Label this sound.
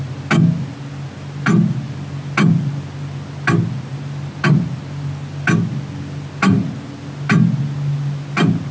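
clock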